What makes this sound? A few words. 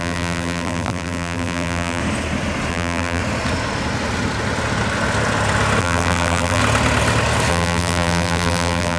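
tractor engine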